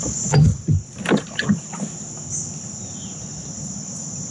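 A few knocks and thumps on a plastic fishing kayak's hull and gear as the angler moves about and sits back down, the loudest about half a second in and the last just before two seconds. After that only a faint steady high insect buzz remains.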